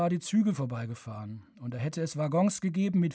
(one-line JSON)
{"title": "bei wahlhausen - im werratal", "date": "2009-08-08 22:49:00", "description": "Produktion: Deutschlandradio Kultur/Norddeutscher Rundfunk 2009", "latitude": "51.29", "longitude": "9.98", "altitude": "156", "timezone": "Europe/Berlin"}